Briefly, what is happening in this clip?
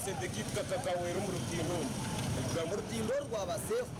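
A man speaking over steady road traffic noise.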